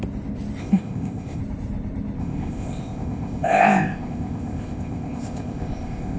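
A man's short embarrassed vocal sound, falling in pitch, about three and a half seconds in, over a steady low hum.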